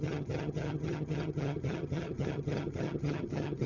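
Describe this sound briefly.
Krimo single-cylinder 21.9-litre hot-bulb oil engine running steadily at its slow working speed, a regular, even beat from the big single cylinder.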